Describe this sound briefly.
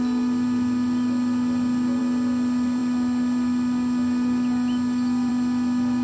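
Parkside PHLGA 20-Li A1 cordless heat gun running continuously at its 550 °C maximum: a steady, unchanging hum-like motor tone.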